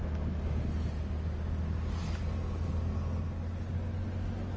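Steady low engine and tyre rumble heard from inside a Mercedes-Benz car's cabin as it drives down a mountain road, with a brief hiss about two seconds in.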